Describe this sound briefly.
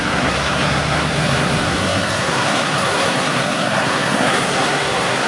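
Toyota Land Cruiser 80's engine revving hard under load as it tows a stuck vehicle out of deep mud on a strap.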